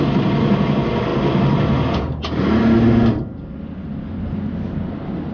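Motorboat engine running, then dropping to a lower, quieter steady note about three seconds in, as the boat is throttled back.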